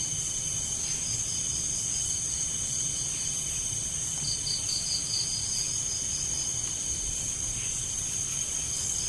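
Crickets chirping in the background: a steady high trill with pulsed chirping that comes up around the middle and again near the end, over a faint low hum.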